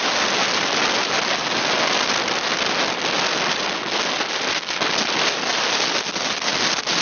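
Strong storm wind buffeting the microphone: a loud, steady, crackling rush that starts abruptly.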